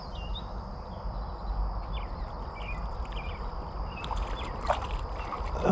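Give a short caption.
Insects droning steadily at a high pitch over low outdoor rumble.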